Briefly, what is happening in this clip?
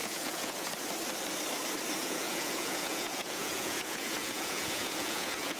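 Live-steam Shay geared locomotive, a ride-on scale model, running along the track with its exhaust chuffing and its wheels clacking over the rails.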